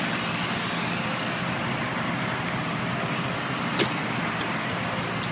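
Steady outdoor background noise, an even hiss and rumble, with one sharp click about three and a half seconds in.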